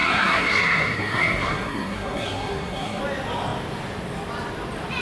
Sec., Beitou Rd., Beitou Dist., Taipei City - Traveling by train
under the track, MRT train sounds
Please turn up the volume a little., Zoom H2n MS+ XY